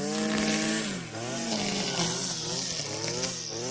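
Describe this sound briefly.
Stihl FS 460 C two-stroke brushcutter spinning a 3.3 mm nylon trimmer line at high throttle.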